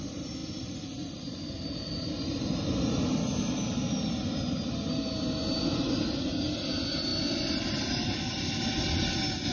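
Small gas-turbine engine of a HEBU Mephisto RC model jet running at low power while it taxis: a high whine that wavers slowly up and down in pitch over a steady rushing exhaust, growing louder as the jet comes closer.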